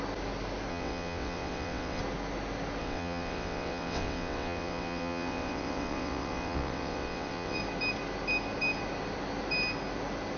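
Stainless-steel access-control keypad beeping as its keys are pressed: a quick run of short, high beeps about seven and a half seconds in, then one longer beep, over a steady background hum.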